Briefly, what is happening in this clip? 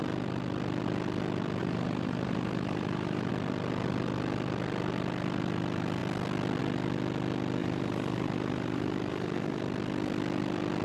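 Machinery of a scrap metal shredding and recycling line running: a loud, steady mechanical drone with a few held hum pitches.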